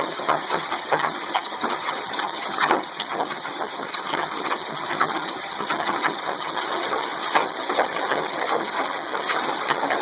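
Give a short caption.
Hail and heavy rain pelting a car, with hailstones striking the hood and windshield in many irregular sharp knocks over a steady hiss of rain.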